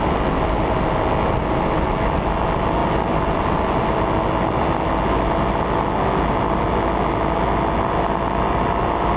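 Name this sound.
paramotor engine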